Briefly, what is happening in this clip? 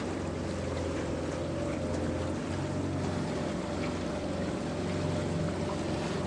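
Small river boat's motor running steadily at cruising speed, an even hum, with water rushing past the hull.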